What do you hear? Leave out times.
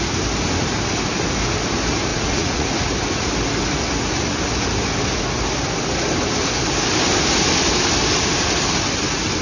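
Steady rush of water spray in a WashTec SoftCare2Pro rollover car wash running its wash cycle on a car.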